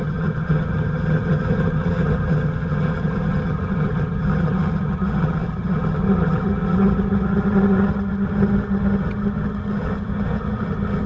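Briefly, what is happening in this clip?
Motorcycle engine running at a steady road cruise.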